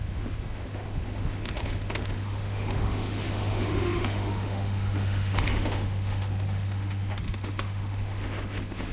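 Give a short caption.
Mountain bike ridden over a dirt and stony trail: tyre and wind rumble on the microphone, with sharp clicks and rattles as the bike hits stones.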